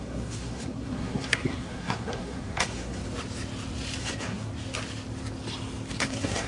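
A spoon scraping and clicking against a mixing bowl while butter, sugar and brown sugar are stirred together: faint, irregular scrapes and taps.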